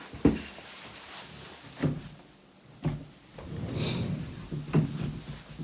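A handful of separate dull knocks and bumps, with a stretch of rustling near the middle, as a person gets up from a desk chair and moves around the room. The sharpest knocks come about half a second in and again near the end.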